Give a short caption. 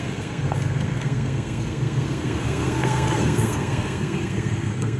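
A steady low hum from a running motor.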